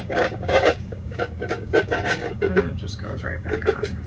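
Hands handling a hollow, hand-painted skull-shaped box that opens up: a quick run of short scrapes, rubs and light taps as it is turned and its parts are worked.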